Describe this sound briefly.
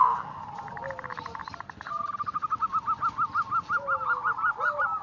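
Zebra doves (perkutut) calling: long runs of rapid rattling notes over short, repeated lower coos, the 'kerot' and rolling 'bekur putar' calls.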